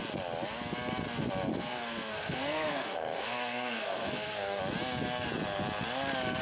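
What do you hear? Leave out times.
Two-stroke chainsaw running at high revs while cutting.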